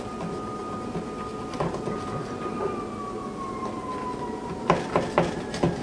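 A knife scoring a whole fish on a plastic cutting board, with a cluster of sharp taps of the blade on the board about five seconds in. Behind it there is a faint steady high tone that slowly drops in pitch midway.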